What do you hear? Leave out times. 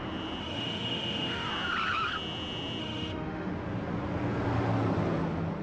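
Minibus on the road with engine and road noise building.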